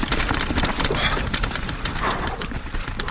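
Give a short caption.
Propain Spindrift aluminium enduro mountain bike descending a rough natural trail at speed: tyres rumbling and knocking over uneven ground, with the chain and frame rattling in a dense, irregular clatter. Wind rushes over the microphone throughout.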